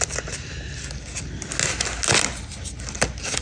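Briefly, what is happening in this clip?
Clear plastic air-column packaging crinkling and crackling as it is handled and slit open with a folding knife, with scattered sharp snaps of the film.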